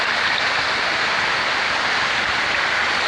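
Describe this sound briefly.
A swollen river in flood, its steady rush of flowing water.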